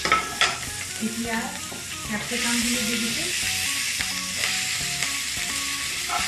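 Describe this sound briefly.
A slotted spatula scrapes and knocks in a nonstick kadai while onion, garlic and green capsicum fry in hot oil over high flame. Quick knocks come first.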